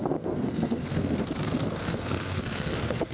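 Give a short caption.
Off-road buggy engines running steadily as the vehicles crawl over rough ground, with frequent short knocks and rattles from the jolting ride and some wind on the microphone.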